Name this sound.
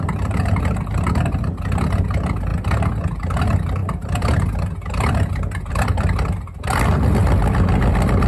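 truck engine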